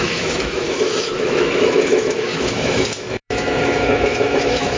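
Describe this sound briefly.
HO-scale model train and slot cars running: a steady whir of small electric motors and wheels on track, with a few held whining tones.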